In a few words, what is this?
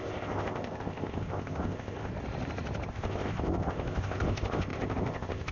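helicopter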